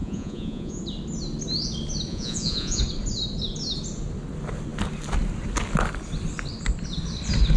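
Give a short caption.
A songbird singing two long runs of quick, high, repeated notes.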